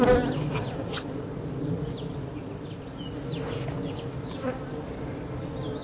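Russian/Carniolan honey bees buzzing around their newly installed hive: a steady hum with a louder buzz swelling up near the start and again a little before four and a half seconds in, as bees fly close by.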